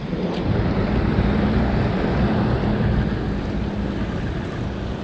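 Sea surf washing against the rocks, with wind on the microphone. A low steady hum swells in the middle and fades again, and there are two sharp clicks near the start.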